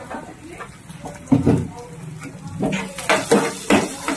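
Steel spoon scraping and knocking against a nonstick frying pan, stirring turmeric into finely chopped onions frying in oil, with light sizzling. The scrapes are scattered at first and come quicker and louder over the last second and a half.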